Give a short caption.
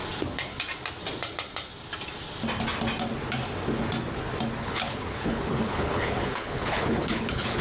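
Metal spatula scraping and clanking against a wok as pad thai noodles, prawns and bean sprouts are stir-fried, with a steady sizzle of frying underneath. The clanks come in quick, irregular strikes.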